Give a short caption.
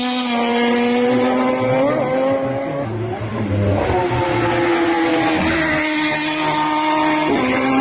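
Isle of Man TT race motorcycles passing one after another at full throttle, their high-revving engines sweeping by with a slight drop in pitch as each goes past.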